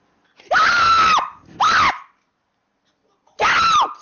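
A woman screaming three times: a long scream, a short one, then another near the end. Each starts with a sharp rise in pitch, holds high and drops away at the end.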